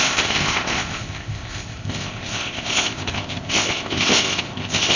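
Rapid, dense clattering and rustling noise that surges louder several times.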